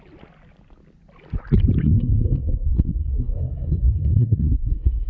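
A camera microphone going under creek water about one and a half seconds in. From there a loud, muffled underwater rumble with gurgling and small knocks.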